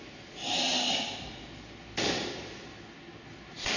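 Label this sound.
body strike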